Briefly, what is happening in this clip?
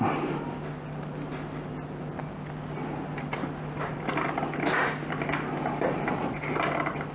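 Hand screwdriver driving small metal screws into a plastic PC case front panel: irregular ticks, clicks and scraping, with a few louder knocks, over a steady low hum.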